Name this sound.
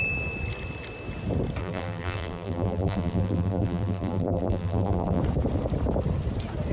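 wind noise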